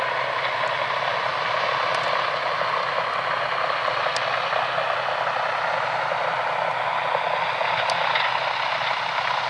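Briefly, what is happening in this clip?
John Deere tractor running steadily as it pulls a loaded Shelbourne Reynolds spreader through a wet field, with the rattle and clatter of the spreader's working parts and occasional sharp knocks.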